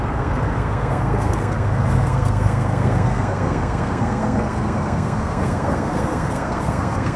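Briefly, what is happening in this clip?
Steady outdoor traffic and engine noise.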